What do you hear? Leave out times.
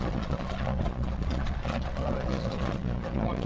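Strong wind buffeting the microphone, a continuous low rumble, with scattered knocks and rattles as a mud crab is shaken out of a crab pot into a plastic tub.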